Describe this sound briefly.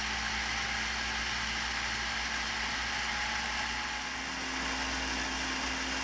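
Small countertop food processor running steadily as it purees chickpeas, roasted red peppers and tahini into hummus.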